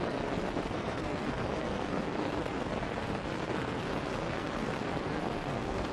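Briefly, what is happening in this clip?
Wind rushing over the microphone of a camera mounted on a sport motorcycle at riding speed: a loud, steady hiss with the bike's engine buried underneath.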